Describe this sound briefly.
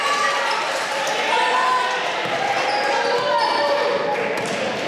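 Basketball game in a gymnasium: a ball bouncing on the hardwood court amid spectators' and players' voices, all echoing in the large hall.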